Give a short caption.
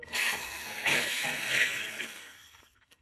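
A tool working the sheet metal of the radiator support to enlarge a hole.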